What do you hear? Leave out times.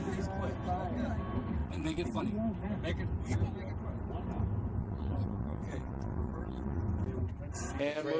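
Steady low rumble of a car driving, heard inside the cabin, under indistinct voices in the back seat.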